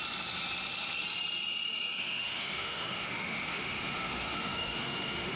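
A radio-controlled scale truck's sound module playing a diesel engine running steadily.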